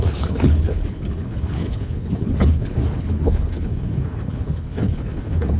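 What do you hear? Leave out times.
Wind buffeting the microphone in a heavy, steady low rumble, with choppy water slapping around a kayak.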